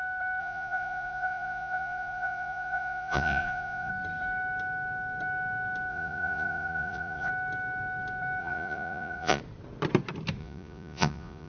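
Ford key-in-ignition warning chime of a 2003 Mustang Cobra dinging steadily, about two dings a second. It cuts off suddenly about nine seconds in, followed by a few sharp clicks. There is a single click about three seconds in.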